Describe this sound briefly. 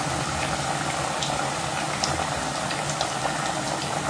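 Hot oil sizzling and bubbling steadily as masala-coated fish pieces deep-fry in a kadai.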